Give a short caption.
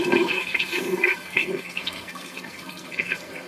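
Toilet flushing.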